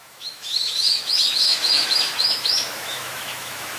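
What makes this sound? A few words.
bird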